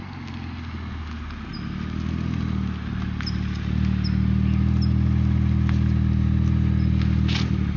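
A 2021 Toyota Supra A91's B58 turbocharged inline-six with an aftermarket titanium exhaust, rolling slowly at low revs. Its low, steady exhaust drone grows louder as the car approaches, then holds steady while it creeps in to park.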